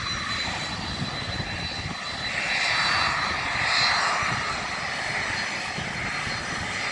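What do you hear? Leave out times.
A Boeing 747-400F freighter's four jet engines running at taxi power: a steady rumble with a high whine.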